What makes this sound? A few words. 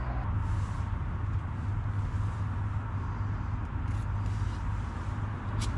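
road traffic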